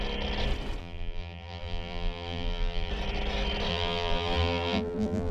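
4x4 SUV engine pulling at steady revs while driving across a sand dune, with a loud low rumble and a rushing hiss over it. The hiss cuts off about five seconds in, and the engine note drops away shortly before the end.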